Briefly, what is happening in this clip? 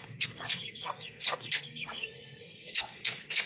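A hen and her chick at wheat grain.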